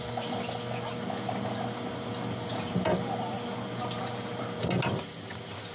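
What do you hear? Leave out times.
A can of Loctite expanding spray foam dispensing through its straw nozzle.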